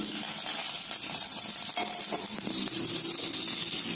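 A tadka of mustard seeds, urad dal, dried red chilli and curry leaves sizzling in hot oil in a stainless steel pan, with two sharp clicks about two seconds in.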